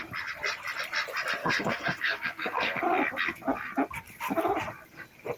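A flock of domestic geese and ducks calling: a busy run of short honks and quacks that thins out about four and a half seconds in.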